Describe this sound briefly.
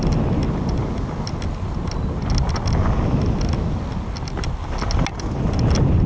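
Mountain bike riding fast down a dirt singletrack, heard from a camera on the rider: a steady low rumble of tyres and wind on the microphone, with the bike rattling over bumps.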